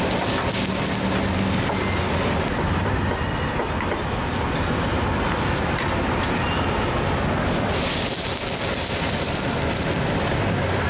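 Steady rumble of street traffic and stall noise, with the hissing rush of a gas wok burner heating broth. The hiss comes up briefly at the start and again from about eight seconds in.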